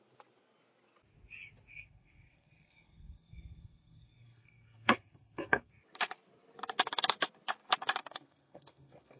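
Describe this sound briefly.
Handling noise as wooden katana handle pieces and paper are worked on a wooden bench: scattered knocks and clicks.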